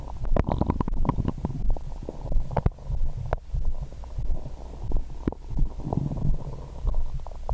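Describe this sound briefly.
A person's stomach gurgling and rumbling while digesting a meal, heard close up through a stethoscope microphone pressed to the belly.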